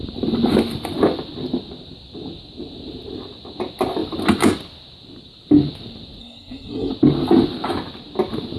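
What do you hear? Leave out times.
Scattered knocks, clicks and rustles from the wooden useless box being handled and moved.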